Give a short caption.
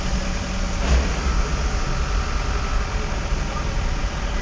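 Diesel-electric locomotives of a long multi-unit consist rumbling steadily as it rolls slowly past, with a couple of sharp knocks.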